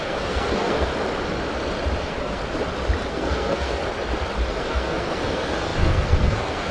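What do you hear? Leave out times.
Wind over open water: a steady rushing hiss with gusts rumbling on the microphone.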